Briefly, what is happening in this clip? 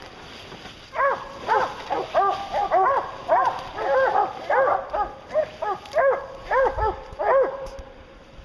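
Bear hounds baying at a black bear treed above them, in a rapid run of short barks with several dogs overlapping. This is the tree bay that marks a bear held up a tree.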